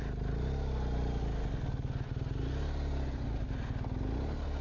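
BMW R 1250 GS Adventure's boxer-twin engine running steadily and loudly as the motorcycle rolls slowly down a rutted dirt track.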